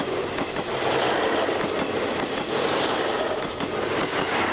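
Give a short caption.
Limited express Ozora, a KiHa 183-series diesel train, passing close by at speed: wheels clattering over the rail joints under the engine noise.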